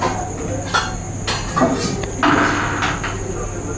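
A steel spanner clicking and scraping faintly on the flange bolts of a JCB 3DX axle housing as they are loosened, a few light metal ticks then a short scrape about two and a half seconds in. A steady high-pitched tone sits underneath.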